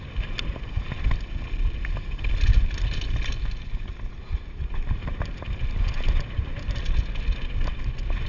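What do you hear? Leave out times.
Kona Supreme Operator downhill mountain bike riding fast over a dirt and gravel trail: a steady low rumble from the tyres and the ride, with frequent sharp clicks and rattles from the bike as it hits bumps.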